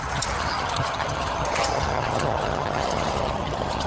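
Peach-tree leaves and twigs rustling as clusters of small green peaches are pulled off by hand while the fruit is thinned, with scattered small clicks and snaps.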